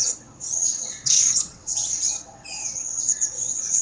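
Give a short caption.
Male blue-crowned hanging parrot (serindit) calling without a break: a rapid, busy run of thin, high chirps and twitters, with only a few short pauses.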